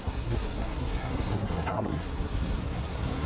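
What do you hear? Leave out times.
New Holland T7.315 tractor's six-cylinder diesel engine working steadily under load as it pulls a seven-furrow reversible plough.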